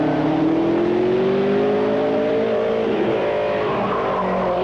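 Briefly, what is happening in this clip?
Race car engine accelerating hard uphill.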